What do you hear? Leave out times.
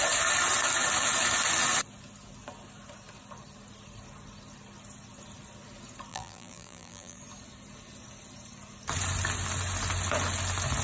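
Boiled chickpeas poured into hot oil in a steel frying pan.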